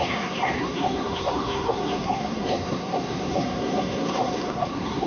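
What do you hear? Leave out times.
Forest birds calling.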